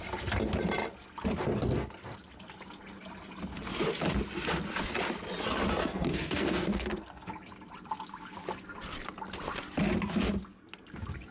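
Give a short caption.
Irregular knocking, clattering and water splashing as a bucket and drain parts are handled.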